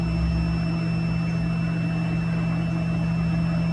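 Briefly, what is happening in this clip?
GeeeTech GS2s Pro delta 3D printer's stepper motors driving its carriages upward together, lifting the print head toward the top of the frame.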